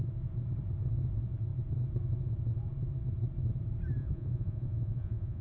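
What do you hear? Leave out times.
A steady low rumble of wind on an outdoor microphone.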